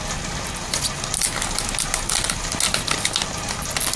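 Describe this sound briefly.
Thick plastic trading-card booster pack being torn open and crinkled by hand.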